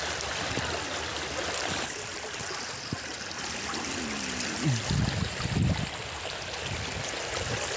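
Shallow floodwater swishing and trickling around a bicycle wheel as the bike is pushed through it, with a few dull bumps around the middle.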